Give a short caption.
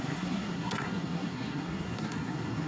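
A metal ladle scooping liquid from a stainless stockpot.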